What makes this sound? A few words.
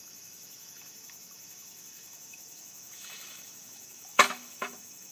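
shishi-odoshi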